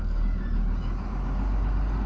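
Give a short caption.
Ashok Leyland bus's diesel engine running under way with road noise, heard from inside the driver's cab.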